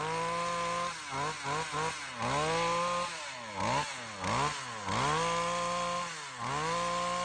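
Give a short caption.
Zenoah Komatsu BKZ3050 brush cutter's 30cc two-stroke engine, freshly started, being revved again and again.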